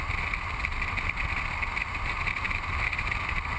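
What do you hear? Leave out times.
Steady road and wind noise on a car's outside-mounted camera at driving speed: tyres rolling on asphalt with a low rumble and rushing air over the microphone housing.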